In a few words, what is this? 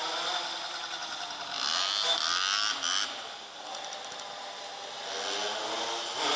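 motorcycle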